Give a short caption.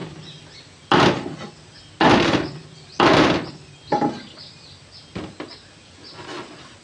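Meat cleaver chopping a fish on a wooden chopping board.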